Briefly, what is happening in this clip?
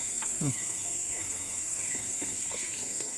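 Steady high-pitched insect chorus of a tropical night.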